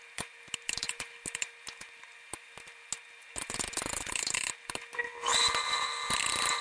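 Metal spoon clinking and scraping against a glass bowl while the last rice is scooped up: scattered sharp clicks at first, then denser, busier scraping from about halfway.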